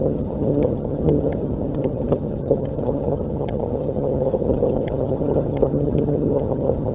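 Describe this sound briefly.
Nissan Qashqai rolling slowly over a dirt and gravel track, its engine running low with small stones crackling under the tyres.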